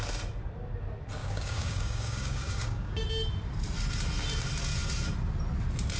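Stick (arc) welding a steel wheelie bar onto a small dirt bike: the arc crackles and sizzles in four bursts of up to about a second and a half, with short breaks between strikes. A steady low hum runs underneath.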